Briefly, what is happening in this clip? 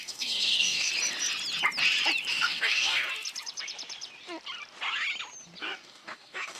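High-pitched wildlife calls and chirping.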